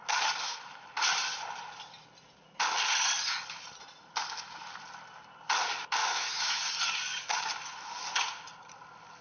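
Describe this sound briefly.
Movie gunfight soundtrack heard through a portable DVD player's small built-in speakers: a run of sharp gunshots and crashing impacts, thin and tinny with no bass.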